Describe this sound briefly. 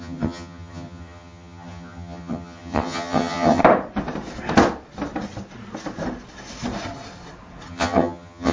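Thin plywood back panel being worked into the frame of a walnut cabinet: wooden knocks and scraping as it is pushed and shifted into place.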